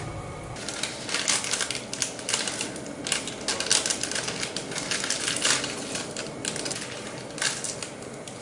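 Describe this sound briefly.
Kitchen handling sounds.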